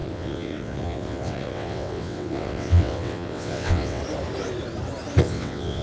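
Indoor RC racing ambience: Traxxas Slash stock-class RC trucks running on the track under background voices in the hall. Two sharp knocks stand out, about two and a half seconds in and near the end.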